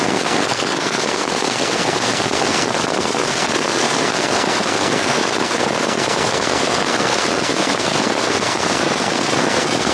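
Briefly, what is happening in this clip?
Heavy rain pouring steadily onto trees and flooded ground, an unbroken hiss of rainfall.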